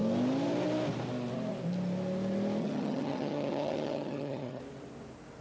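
Rally car engine accelerating hard, its note climbing and dropping sharply at gear changes about a half and one and a half seconds in, then climbing again and fading away as the car drives off.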